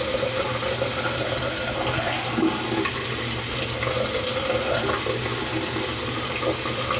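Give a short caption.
Bathroom sink tap running steadily.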